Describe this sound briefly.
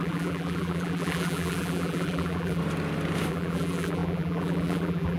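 Nylon fabric of a DOD one-touch pop-up fishing tent rustling in short bursts as the collapsed tent is pulled up and folded. Under it runs a steady low hum, the loudest sound throughout.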